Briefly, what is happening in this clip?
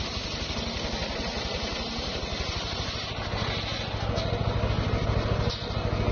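Homemade engine-driven circular sawmill running steadily while sawing timber.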